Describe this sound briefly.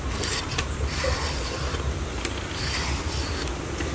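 Knife blade scraping the ridged skin off a luffa gourd in repeated strokes, over a low steady rumble in the background.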